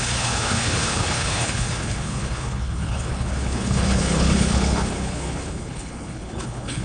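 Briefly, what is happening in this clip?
Road traffic.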